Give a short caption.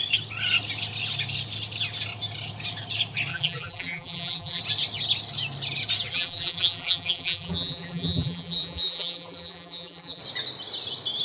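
Several songbirds singing and chirping at once.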